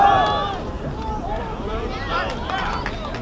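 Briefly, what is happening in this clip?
Scattered shouting voices of players and people on the sideline at a football game.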